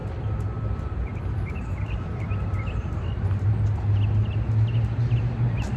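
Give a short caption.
Outdoor ambience.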